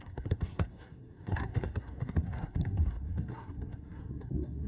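A horse's hoofbeats at a canter, a run of low repeated thuds on sand arena footing.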